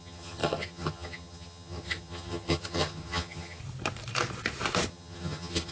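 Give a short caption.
Cardboard parcel being opened by hand: packing tape slit with a snap-off utility knife and torn, with cardboard handling clicks and a knock.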